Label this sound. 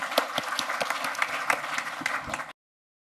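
applause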